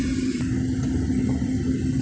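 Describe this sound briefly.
Engine and road noise from a moving vehicle.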